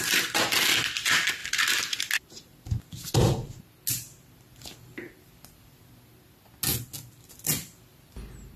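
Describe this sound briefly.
Small magnetic balls clicking and snapping together as they are set into place by hand, in scattered sharp ticks with a few louder clacks.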